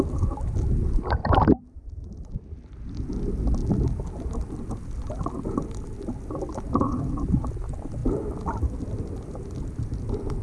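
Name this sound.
underwater water noise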